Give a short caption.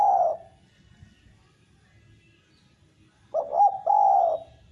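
Spotted dove (derkuku) cooing.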